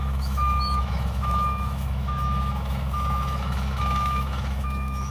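Vehicle backup alarm beeping at an even pace, a little more than one beep a second, over a steady low engine hum.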